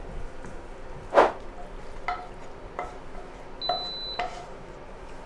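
Wooden spatula scraping and knocking against a nonstick frying pan while creamy penne is pushed out into a bowl, with a handful of short ringing taps spread about a second apart, the loudest about one and a half seconds in. A short high beep sounds about three and a half seconds in.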